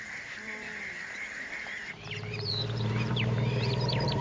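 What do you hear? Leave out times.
African elephants rumbling.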